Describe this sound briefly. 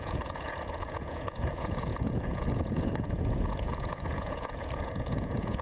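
Mountain bike rolling fast down a gravel track, picked up by a GoPro riding along.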